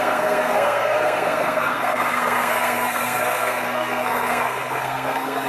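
Electric blender motor running steadily at speed, whipping egg while oil is drizzled in to emulsify it into mayonnaise.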